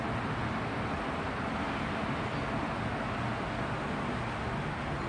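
Steady machinery noise: an even mechanical hum and rush with a faint low tone, unchanging throughout.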